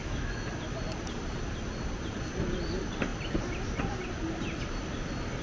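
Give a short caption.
Birds chirping in the forest.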